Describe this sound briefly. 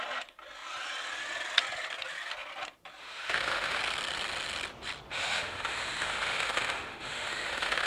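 Small 1:24-scale 4WD RC car running, its little tyres scraping and rolling over rough asphalt in a steady gritty noise with short breaks now and then.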